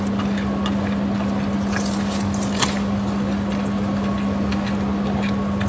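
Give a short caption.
Giant panda chewing bamboo, with scattered crunches and snaps of leaves and stems, over a steady low hum.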